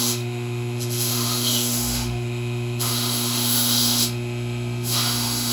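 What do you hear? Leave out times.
Homemade disc sander, a washing-machine motor spinning a sandpaper disc glued to MDF, running with a steady hum while a keychain wheel is ground down against it at 45 degrees.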